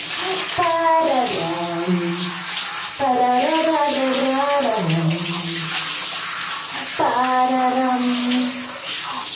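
Water spraying from a handheld shower head onto long hair, a steady hiss, while a woman sings wordless notes in three or four drawn-out phrases over it.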